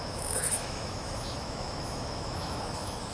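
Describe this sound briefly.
Crickets trilling in a steady, faint high tone, a night-time ambience.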